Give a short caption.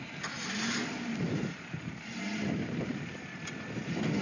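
Off-road 4x4 engines revving, the engine note rising and falling again and again as they climb the quarry bank.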